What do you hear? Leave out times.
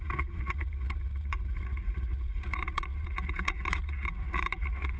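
ATV engine running with a steady low rumble.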